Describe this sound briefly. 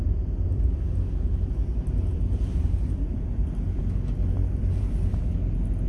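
Passenger ferry under way, its engine giving a steady low rumble along with the rush of the boat through the water.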